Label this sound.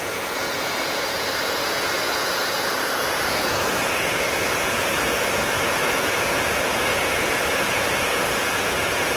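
hair dryer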